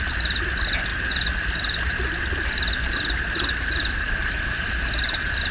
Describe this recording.
Frogs chirping, Flow sound, Insects called, Traffic Sound